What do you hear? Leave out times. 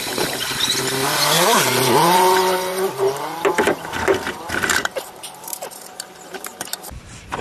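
Short metallic clicks and knocks of a wrench and hands working bolts on a manual transmission.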